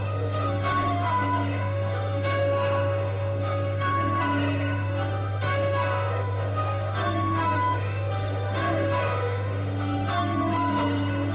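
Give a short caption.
Ring of three church bells, tenor tuned to B, rung full-circle by hand so that the bells strike one after another in steady rotation. A steady low hum runs underneath.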